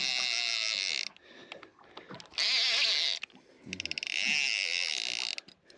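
Spinning reel's drag buzzing as line is pulled off in three runs, about a second and a half, a second, and a second and a half long, with short pauses between. A hooked fish, which the angler reckons is a shark, is taking line.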